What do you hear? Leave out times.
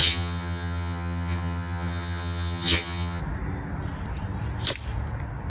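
Flint being pressure-flaked with a copper-tipped tool: sharp clicks as small flakes snap off the edge.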